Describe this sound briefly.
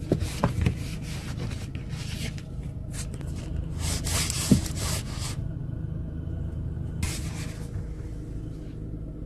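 Rubbing and scraping of a handheld phone being moved about inside a car cabin, over a steady low rumble.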